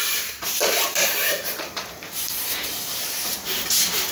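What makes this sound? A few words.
handling noise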